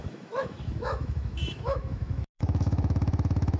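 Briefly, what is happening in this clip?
Royal Enfield Classic 350's single-cylinder engine running loud and steady under way.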